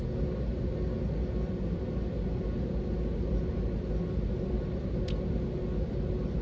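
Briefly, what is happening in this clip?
Steady cabin rumble of a Boeing 737 airliner taxiing.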